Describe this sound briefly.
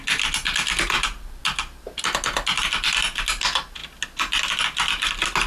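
Fast typing on a KBDfans Tofu60 aluminum-case keyboard with an aluminum plate, stock Everglide Jade Green tactile switches and GMK Jamon keycaps.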